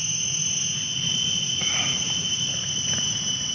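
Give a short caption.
Steady chorus of insects, several high-pitched tones held without a break, over a low background rumble.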